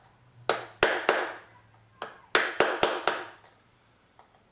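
Sharp metallic taps of an adjustable wrench used as a hammer on a screwdriver set in the motorcycle's clutch mechanism, driving at it to loosen it: three quick blows, then a run of about five more, each ringing briefly.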